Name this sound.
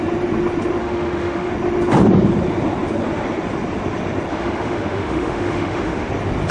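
log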